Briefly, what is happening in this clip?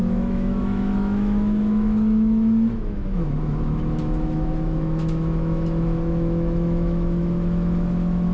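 Honda D-series four-cylinder engine heard from inside the Civic's cabin, pulling hard under acceleration with rising revs.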